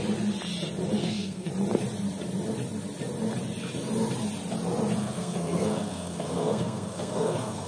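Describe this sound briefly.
Mini rice thresher's engine running steadily: a constant low hum under an even hiss.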